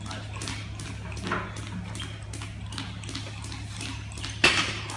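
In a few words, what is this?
barbell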